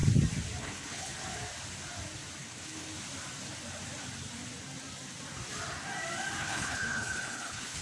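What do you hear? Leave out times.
Wind blowing.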